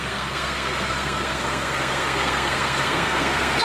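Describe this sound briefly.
Locomotive air horn sounding a chord in a long blast, a short blast and another long blast.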